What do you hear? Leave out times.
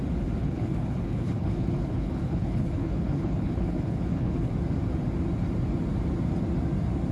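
Steady low roar of a Boeing 737-700 in flight, heard from inside the passenger cabin: airflow and CFM56-7B engine noise, unchanging throughout.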